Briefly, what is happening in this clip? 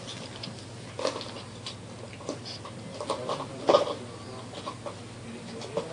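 Maltese puppies at play, making a scattered string of short, fairly quiet puppy noises.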